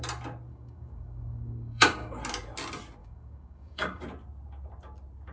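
Hand ratchet wrench and socket working an exhaust bolt: scattered metallic clicks and clanks, the sharpest about one and a half seconds in, then a run of lighter ratchet ticks toward the end.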